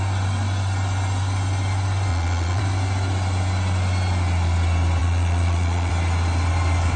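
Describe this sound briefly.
Heavy diesel engines of a wheel loader and a LiuGong 4200 motor grader running steadily under working load.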